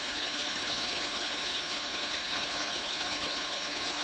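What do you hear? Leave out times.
Heavy diesel machinery running steadily, a constant droning hum with several fixed tones over a broad hiss, with no change in pitch or level.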